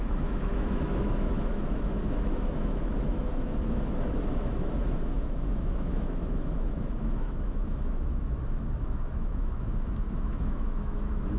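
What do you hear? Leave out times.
Steady, loud wind and road noise inside the cabin of a Toyota GT86 at speed on a racetrack.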